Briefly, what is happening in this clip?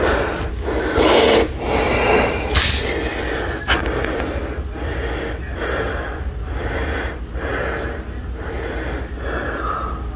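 A person breathing and sniffing close to the microphone, with irregular rustles.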